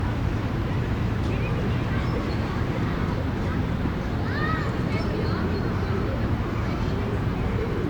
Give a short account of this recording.
Sunny winter day. Lot of people out in the parc, children playing to the left. Street traffic in the back. Microphones: MKH50/MKH30 in MS-stereo configuration in Rode Blimp, Recorder: zoom F8